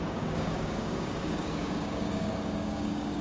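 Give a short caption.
Diesel locomotive hauling a passenger train away from a station, its engine running with a steady hum.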